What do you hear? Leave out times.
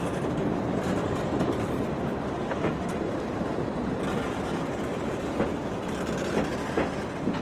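Freight train tank cars rolling past, steel wheels clicking and clacking over the rail joints over a steady rumble.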